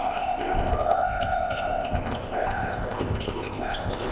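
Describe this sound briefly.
Badminton in a large echoing sports hall: shuttlecocks being hit with rackets, and sneakers squeaking sharply on the wooden court floor several times, with a murmur of voices from the hall.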